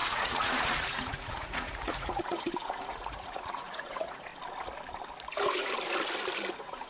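Water being scooped with a plastic dipper from a hole in stream ice and poured into a plastic bucket. There is a splash at the start and another about five and a half seconds in, with trickling stream water between.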